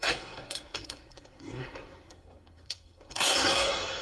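Light metal clicks of a tool being fitted against a disc mower's cutting disc, then about three and a half seconds in a short loud burst from a cordless driver spinning off the nut that holds a mower blade on the disc.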